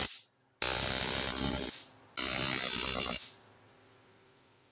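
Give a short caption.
Flashlight stun baton firing across its electrodes.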